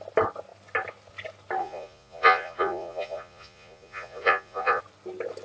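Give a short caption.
Wooden spoon stirring a butter-and-flour roux in a stainless steel saucepan for a white sauce, scraping and knocking against the pan in irregular strokes, some with a brief ring from the metal.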